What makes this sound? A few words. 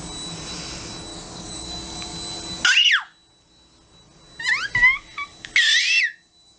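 toddler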